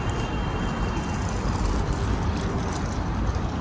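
Steady outdoor city background noise with a low rumble, with a faint thin high tone during the first second and a half.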